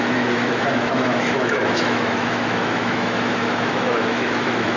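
Steady machine hum with one low steady tone under it, beneath faint background voices. A light click comes at the start and another about one and a half seconds in.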